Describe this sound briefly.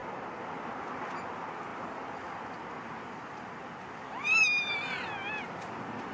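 Kittens mewing.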